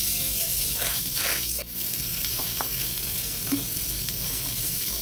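Freshly chopped onions sizzling in hot oil in a stainless steel kadai, a steady loud hiss, while a perforated steel ladle stirs and scrapes them around the pan.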